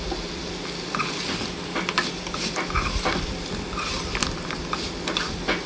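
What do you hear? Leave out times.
Mutton pieces sizzling as they fry in their own fat in a metal pot, the cooking water almost boiled off.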